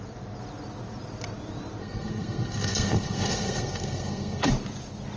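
A single sharp shotgun shot about four and a half seconds in, by far the loudest sound. Under it is a low steady background with faint high chirps.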